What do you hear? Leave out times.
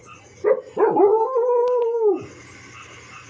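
Dog barking.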